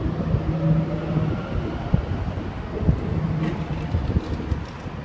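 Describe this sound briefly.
Waratah electric train pulling away.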